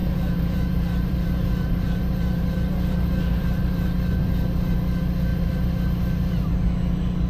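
Fishing boat's engine running steadily, a constant low drone with a thin steady whine above it that slides down and fades out about six and a half seconds in.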